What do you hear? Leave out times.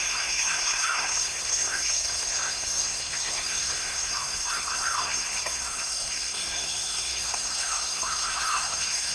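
Rainforest ambience: a brook trickling steadily.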